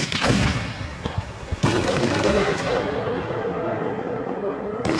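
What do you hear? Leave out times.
Italian cylinder firework shell bursting overhead.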